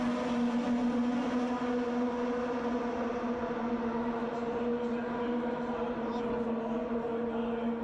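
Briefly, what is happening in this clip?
Race-track grandstand sound: IndyCar engines on the circuit mixed with spectator chatter.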